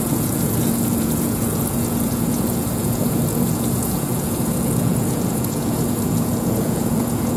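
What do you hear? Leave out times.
Steady sizzling hiss of food frying on a hot flat-top griddle, with a low steady hum underneath.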